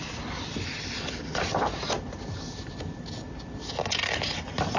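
Pages of a hardcover picture book turned by hand: two short paper rustles, about one and a half seconds in and again about four seconds in, with faint room tone between.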